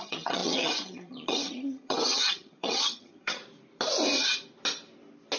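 Metal spoon scraping and knocking against a metal plate and an aluminium pot, about ten sharp, ringing strokes at an irregular pace, as food is scraped off the plate into the pot.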